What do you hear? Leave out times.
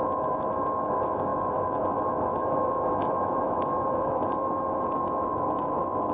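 Dark ambient drone: several steady held tones over a dense hissing noise bed, with faint scattered crackles, unchanging throughout.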